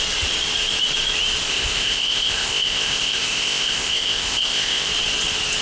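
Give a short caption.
Steady high-pitched chirring of insects in the background, pulsing without a break, over a faint steady hum and hiss.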